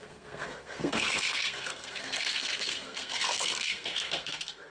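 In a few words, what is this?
pill bottle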